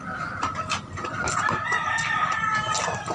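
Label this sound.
rooster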